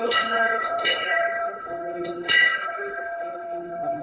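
Temple bell hung from the ceiling, rung by pulling the rope on its clapper: three strikes, the third after a longer gap, each leaving a long ringing tone that carries on under the next.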